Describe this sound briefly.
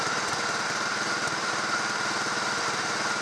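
The engine of a 1968 Stothert and Pitt W28 Mk1 vibrating roller running steadily on test, with the machine up on blocks.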